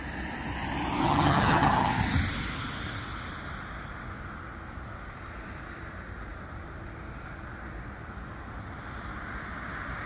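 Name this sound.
road traffic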